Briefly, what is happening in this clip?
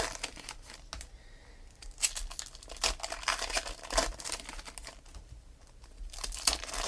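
Wrappers of 2017 Panini Donruss Optic Baseball card packs crinkling and tearing as the packs are ripped open one after another, with cards shuffled in between.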